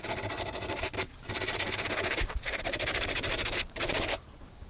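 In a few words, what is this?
sandpaper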